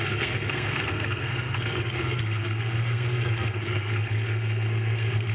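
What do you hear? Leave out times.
Big-block V8 engine of a dirt modified race car running under load, heard from inside the cockpit. The engine note holds steady and shifts up and down a little in pitch as the throttle changes, over a constant rush of wind and track noise.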